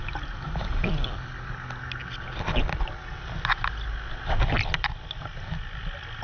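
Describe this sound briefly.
Underwater sound picked up by a camera in the sea: a steady low rumble, broken several times by short, loud bursts of bubbling and sloshing water.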